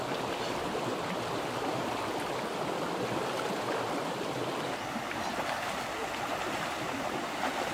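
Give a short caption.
Shallow stream rushing over rocks: a steady, even wash of water.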